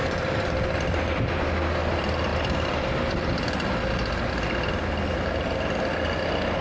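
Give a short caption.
A small boat motor running at a steady pitch, heard from a distance over a constant rush of wind and water noise.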